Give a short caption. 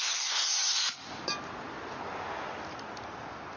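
Compressed-air blow gun hissing as it blows gasoline and loosened grime off a soaked small-engine cylinder block.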